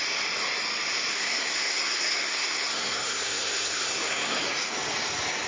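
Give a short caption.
Gas torch flame hissing steadily against a bearing shell, melting the old babbitt out of it. The hiss shifts in tone a few times.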